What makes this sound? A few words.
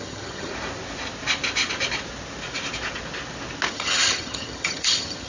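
marker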